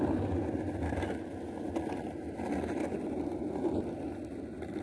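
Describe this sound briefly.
Longboard cruiser's wheels rolling over asphalt.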